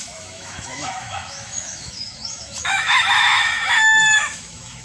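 A rooster crows once, about three seconds in, for about a second and a half, ending on a clear held note.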